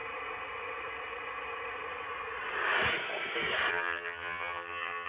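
CB radio receiver on upper sideband giving out steady band hiss and static, with a louder swell of garbled, wavering signal about two and a half seconds in.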